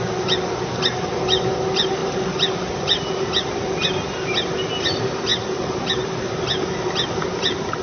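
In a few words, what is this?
songbird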